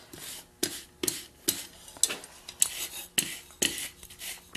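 Brass wire brush scrubbing a dull-red-hot steel ornament on an anvil: short scraping strokes, each with a tap of the brush on the steel, about two a second. The brush is rubbing brass onto the hot iron to leave gold highlights.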